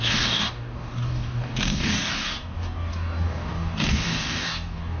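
Cordless impact driver run in three short bursts, about a second and a half apart, loosening a bolt on the Valvetronic assembly of a MINI cylinder head.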